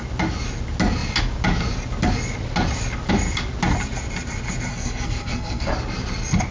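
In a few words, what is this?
knife sharpener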